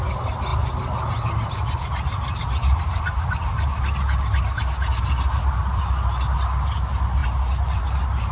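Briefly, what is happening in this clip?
Hand-drill friction fire: a wooden spindle twirled back and forth between the palms, its tip grinding into a wooden hearth board with a steady, rhythmic rasping as the hands rub along the spindle.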